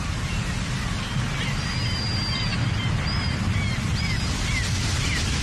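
Many seagulls calling from afar in short, high cries over a steady low rumble of wind and surf from the sea below. The rumble and hiss swell near the end.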